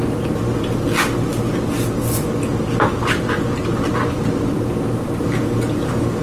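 A banana being peeled by hand: a few short snaps and crackles as the stem breaks and the peel tears away in strips, the loudest about two and a half seconds in.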